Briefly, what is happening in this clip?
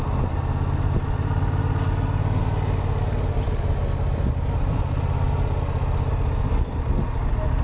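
Yamaha FZ-07's parallel-twin engine running steadily at low revs.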